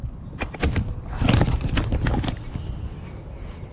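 Handling noise from the camera being picked up and moved about on the kayak: a couple of sharp knocks, then a cluster of knocks and rubbing, with low wind rumble on the microphone.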